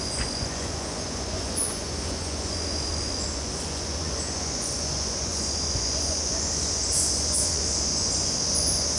Costa Rica 6 Jungle Birds Insects
summer, hike, birds, central-america, insects, jungle